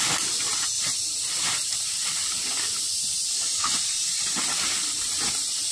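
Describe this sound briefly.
Insects shrilling.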